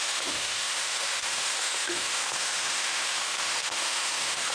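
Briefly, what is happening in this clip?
Stir-frying in a stainless steel skillet.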